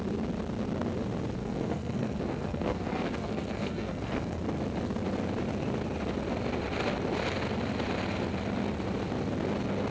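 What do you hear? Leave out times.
Several quad bike (ATV) engines running, with the nearest one revving up and down as the ATVs ride off over rough ground.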